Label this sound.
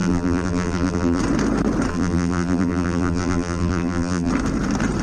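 music recording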